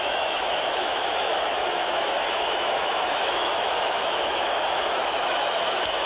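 Large ballpark crowd making a steady, dense din of many voices and cheers, with no single sound standing out.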